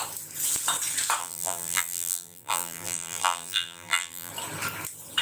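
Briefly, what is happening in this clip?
Metal spatula scraping and clinking against a stainless steel kadai in quick, irregular strokes while onions and garlic are stirred, with oil sizzling under it.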